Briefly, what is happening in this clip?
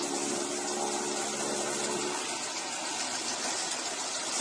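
Agrowindo AGR-CH200B grass chopper, its motor-driven blades chopping elephant grass stalks fed in by hand: a loud, steady rushing noise.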